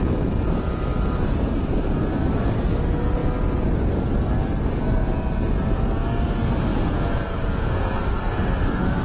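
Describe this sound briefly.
Snowmobile engine running under way.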